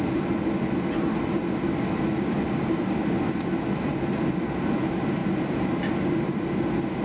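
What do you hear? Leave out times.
Cabin noise inside a Boeing 737-800 taxiing on the ground: the CFM56-7B turbofan engines at idle make a steady low drone, heard through the fuselage.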